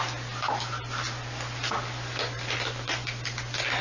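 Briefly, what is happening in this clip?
Irregular small clicks, taps and rustles of a small jewelry gift box being opened and a ring being taken from its little velvet pouch.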